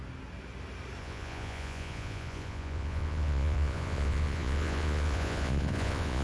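Road traffic noise: a motor vehicle's low engine rumble growing louder through the second half as it passes.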